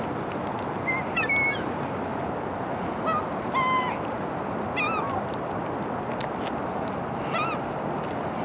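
Gulls calling while squabbling over food: about five short squawking calls spread across the few seconds, over a steady background hiss.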